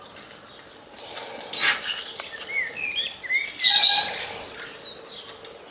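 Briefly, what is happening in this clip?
Pig rooting and drinking with its snout in a shallow muddy puddle, making soft splashing and slurping sounds, while small birds chirp now and then.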